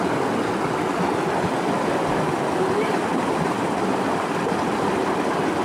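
Steady rush of flowing water at a rock pool.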